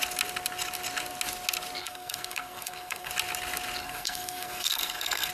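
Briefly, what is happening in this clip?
Hands handling small parts and wiring inside a model jet's fuselage.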